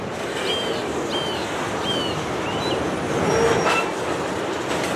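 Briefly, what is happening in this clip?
Intermodal freight cars, trailer flatcars and double-stack container cars, rolling past on the rails. A steady rumble of steel wheels on track.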